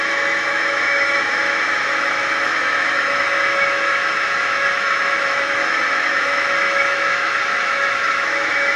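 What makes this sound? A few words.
model locomotive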